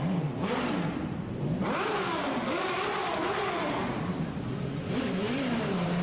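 High-performance engine revving again and again, its pitch climbing and falling several times in a row.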